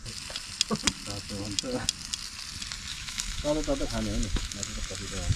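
Meat sizzling on a hot stone slab: a steady frying hiss that swells less than half a second in, with many small sharp pops of spitting fat.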